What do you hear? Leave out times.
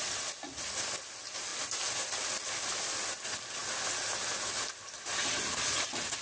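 Sliced onions frying in hot oil in a pot over a medium flame: a steady sizzle that dips briefly a few times as a slotted spatula stirs them. The onions are still raw and pale, early in deep-frying them to crisp and brown.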